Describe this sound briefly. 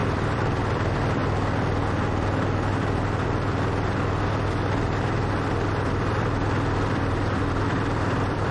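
Miniature railway locomotive, a replica Class 91, running steadily along the track: a constant low drone with rumbling noise.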